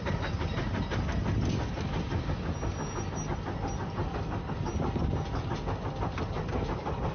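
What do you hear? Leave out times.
Case steam traction engine chuffing in a fast, steady exhaust beat while it pulls a multi-bottom plow through the soil under load.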